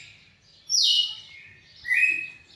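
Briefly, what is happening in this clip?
Red-cowled cardinal (galo-de-campina) singing continuously.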